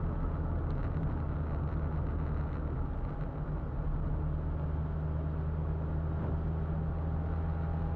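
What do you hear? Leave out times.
Roadster driving along a wet road at steady speed: a low, steady engine drone under a constant wash of tyre and road noise.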